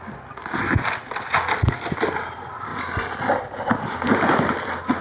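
Rustling and handling noises of packaging and items being unboxed, with scattered light clicks and two sharper knocks about one and two seconds in.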